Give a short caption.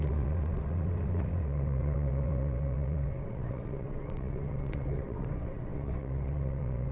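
Honda Gold Wing motorcycle under way.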